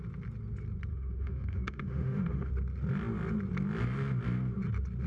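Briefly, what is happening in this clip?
UTV engine revving up and down repeatedly as the vehicle races, heard from inside the roll cage, with frequent short knocks and rattles of the chassis.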